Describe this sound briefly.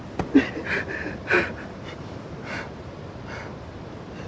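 A man's short huffing breaths and snorts.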